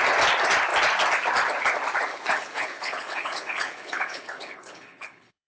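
Audience applauding, a dense wash of clapping that thins to scattered claps and fades, then cuts off suddenly about five seconds in.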